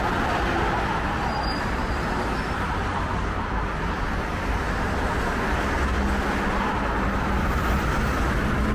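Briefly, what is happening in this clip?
Road traffic on a city street: cars and a city bus drive past with a steady rush of tyres and engines.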